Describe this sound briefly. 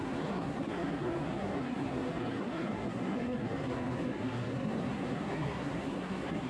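Budd M3 electric multiple-unit train running through a station, with a steady rushing noise and a low hum from its equipment.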